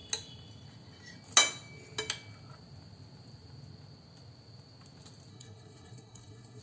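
Steel serving tongs clinking against a plate as a stuffed aubergine half is set down: a light tap, then a louder ringing clink about one and a half seconds in, followed by two smaller taps. A faint steady high-pitched tone runs underneath.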